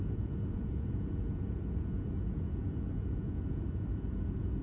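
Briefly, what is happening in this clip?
Cabin noise inside a Boeing 737-700 in flight on approach: a steady low rumble of airflow and its CFM56-7B jet engines, with a constant droning hum running through it.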